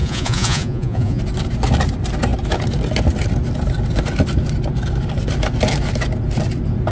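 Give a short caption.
Trading card packs being handled and set down on a table: scattered light rustles and taps over a steady low hum.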